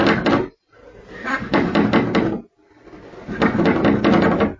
Sound effects > Objects / House appliances
Door knocking
Door knock sound recording from mobile phone